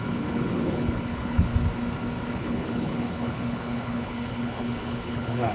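A steady low hum over faint background hiss, with a few soft low thumps about one and a half seconds in.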